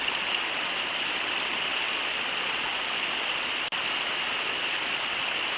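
Steady rush of shallow river rapids, an even hiss with no other distinct sounds, briefly cutting out for an instant a little past the middle.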